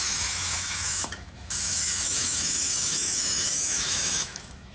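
Aerosol cooking-spray can hissing in two sprays: the first stops about a second in, and after a short pause a longer spray of about three seconds follows.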